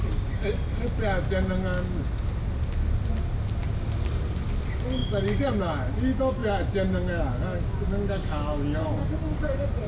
和平公園, Da'an District - The elderly and children
In the park, The elderly and children, Bird calls, Very hot weather, Rope skipping